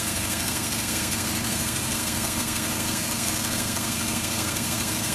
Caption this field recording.
This is the biggest dump of Belgium. We are here in the factory producing electricity with the gas. This is the sound of a turbine.